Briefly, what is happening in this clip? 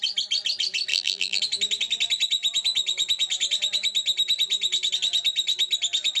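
Fischer's lovebird giving its long rattling chatter, the 'ngekek'.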